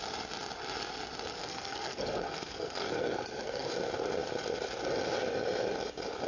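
Stick-welding arc of a 1/8-inch E6010 fast-freeze electrode burning on an open-root pipe joint: a steady crackling hiss with a brief dip about six seconds in.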